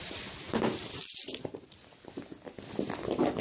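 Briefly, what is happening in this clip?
A cat's paws scampering, skidding and pouncing on carpet as it chases a laser pointer dot.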